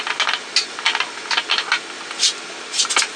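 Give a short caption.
Light, irregular metal clicks and taps as the half-nut handle and its taper pin are fitted onto a cast-iron lathe apron.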